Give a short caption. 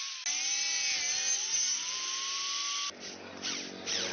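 Electric hand drill running in several separate bursts, boring holes through a knife's steel tang and its wooden handle scales.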